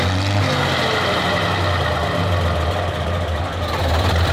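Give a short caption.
Mack NR logging truck's diesel engine running, driving its PTO winches.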